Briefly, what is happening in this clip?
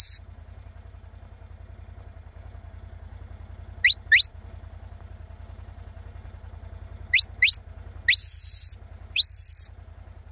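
Herding whistle commands to a Border Collie working cattle: short, loud, high-pitched blasts and rising or falling chirps.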